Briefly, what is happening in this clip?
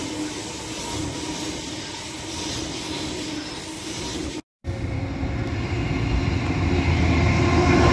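Queensland Rail NGR electric train running past along the platform, a steady hum with a faint whine.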